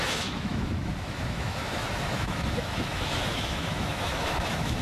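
Wind buffeting the microphone over the steady low rumble of a moving vehicle, with a brief gusty whoosh right at the start.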